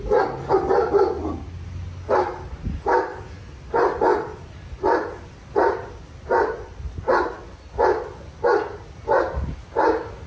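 Dog barking repeatedly, a quick run of barks near the start, then steady single barks about one or two a second.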